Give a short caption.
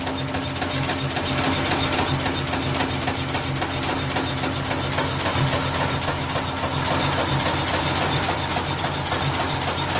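7 1/4-inch-gauge Corpet-Louvet 0-6-0 tank locomotive running on compressed air instead of steam, with a steady rapid mechanical beat from its cylinders and motion.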